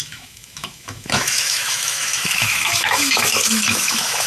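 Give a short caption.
Water running from a bathroom sink tap and splashing as a plastic model horse is rinsed under the stream, with scattered small knocks.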